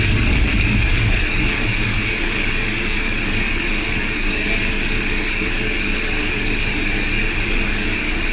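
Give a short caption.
Automatic car wash tunnel machinery running steadily: the rotating wash brushes and their motors make a constant whirring noise.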